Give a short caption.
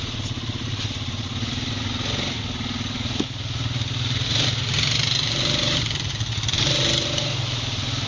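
Honda Rancher 420 ATV's single-cylinder engine running at trail speed through mud, rising and falling with the throttle.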